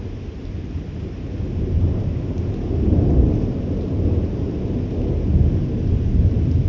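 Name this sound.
thunder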